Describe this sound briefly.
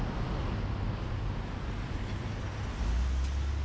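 City street traffic: cars driving past, with tyre hiss swelling as one goes by and a steady low rumble underneath.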